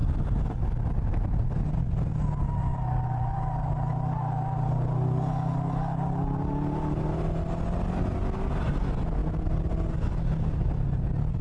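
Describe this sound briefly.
Subaru WRX STi's turbocharged flat-four under hard acceleration on track.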